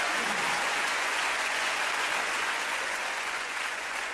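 Audience applauding, the clapping gradually fading out.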